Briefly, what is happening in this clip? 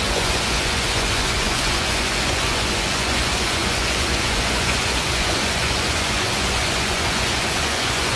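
Steady rain falling on the leaves of a shrub: an even, unbroken hiss.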